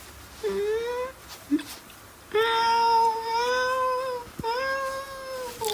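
Domestic cat meowing three times: a short rising meow about a second in, then a long drawn-out meow and a shorter one that falls away at the end.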